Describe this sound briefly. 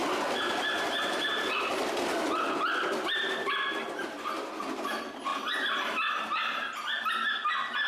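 A litter of 48-day-old Belgian Malinois puppies yipping and whining over one another in many short, high-pitched calls.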